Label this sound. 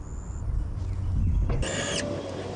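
nail gun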